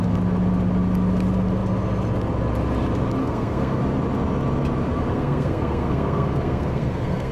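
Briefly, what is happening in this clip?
Tour bus engine and road noise heard inside the moving bus, a steady low drone whose pitch shifts up and down a few times as the engine speed changes.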